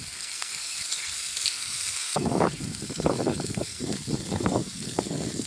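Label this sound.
frying food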